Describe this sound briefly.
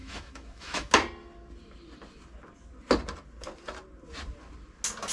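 Scattered clicks and knocks of objects being handled.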